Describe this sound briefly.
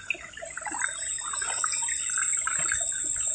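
Dry grass stems and leaves rustling and snapping as someone pushes through undergrowth.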